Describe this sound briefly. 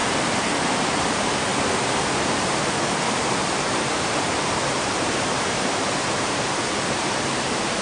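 Mountain stream flowing over rocks and small cascades, a steady, even rush of water.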